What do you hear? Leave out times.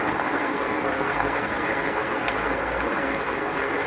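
Coconut-milk curry sauce boiling hard in a pot, a steady bubbling and frothing.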